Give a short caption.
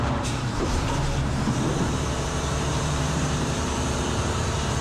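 Front-load garbage truck's diesel engine running at raised revs to drive the lift hydraulics while its forks hold a dumpster tipped over the hopper.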